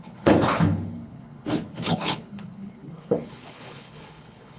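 Handling noise from working on a cheap steel grill while the phone films one-handed: a loud rub about half a second in, then a few sharp knocks and scrapes.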